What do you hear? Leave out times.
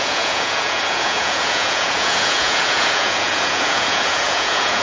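Handheld hair dryer running steadily, blowing air onto wet hair: a continuous even rush of air with a faint low motor hum.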